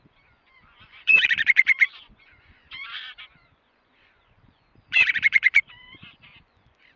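Whimbrel giving its rippling seven-note whistle: a quick run of about seven clear, evenly spaced notes, heard twice about four seconds apart, with a shorter, softer call between them.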